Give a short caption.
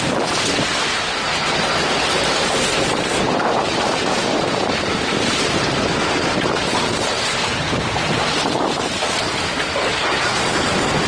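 Wind buffeting the microphone over a sport-fishing boat's engine running, with water churning and splashing along the hull.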